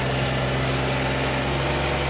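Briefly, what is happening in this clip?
Kubota BX24 compact tractor's three-cylinder diesel engine running steadily.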